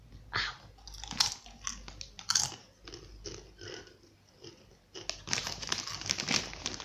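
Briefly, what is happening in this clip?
A person crunching and chewing spicy rolled corn chips, Takis-style rolls.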